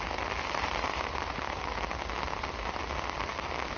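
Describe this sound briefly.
Heavy rain falling steadily: an even hiss with scattered louder drops and a low rumble underneath.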